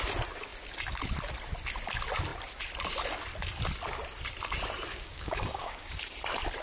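Footsteps sloshing through shallow muddy floodwater, a splash roughly every second, over a steady rush of water.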